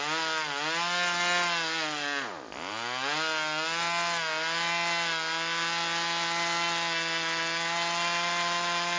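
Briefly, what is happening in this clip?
Force 46 two-stroke glow-fuel (nitro) model aircraft engine, new and on its first run, turning its propeller at a steady speed.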